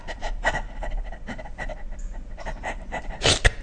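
A dog panting in quick, short breaths, with a louder breath near the end.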